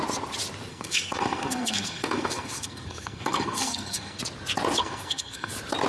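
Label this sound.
tennis ball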